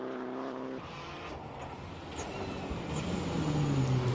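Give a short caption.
Rally cars driven flat out on a stage, one pass after another: the engines rev hard, drop at each gear change and climb again as each car comes by. The first is a Škoda Fabia S2000.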